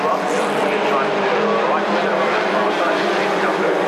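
A pack of Rebels oval-racing cars, each with a reworked 850cc Reliant engine, racing together: several small engines running at once in a steady, dense noise.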